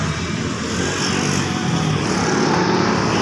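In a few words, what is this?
vehicle engine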